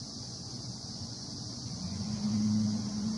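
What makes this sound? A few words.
insects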